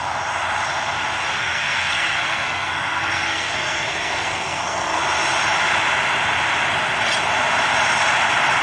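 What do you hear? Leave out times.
Challenger MT775E crawler tractor's engine running under load as it pulls a Horsch Joker disc harrow through dry soil, along with the noise of the tracks and discs working the ground. The sound is steady and grows louder throughout as the tractor draws near.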